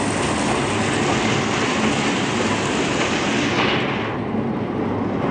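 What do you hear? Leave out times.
Puffed-snack production line machinery running: a loud, steady mechanical rattle and rumble, with corn puffs tumbling against a rotating stainless-steel drum.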